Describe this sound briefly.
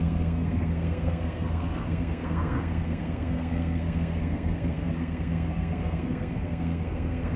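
Diesel engine of a mobile boat hoist (travel lift) running steadily, a constant low drone with no change in pitch, while the hoist holds a yacht in its slings.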